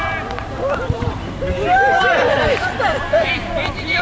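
Football players calling and shouting to one another across the pitch, several raised voices overlapping, with a single dull thud about a second in.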